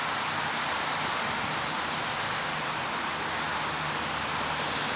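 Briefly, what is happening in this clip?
Steady outdoor background noise: an even, hiss-like rush that holds at one level, with no distinct sounds standing out.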